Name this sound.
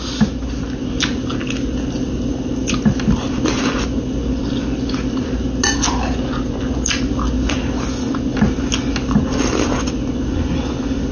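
spoon and bowl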